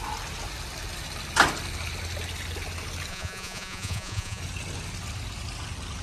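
Swimming pool water trickling and splashing steadily from small spouts in the tiled pool wall, over a low steady rumble. A single sharp click about one and a half seconds in.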